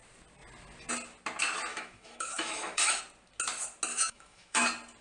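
Steel spatula-spoon scraping and clinking against a stainless steel kadai, in a run of separate strokes, as cooked rice is stirred into curry leaf paste.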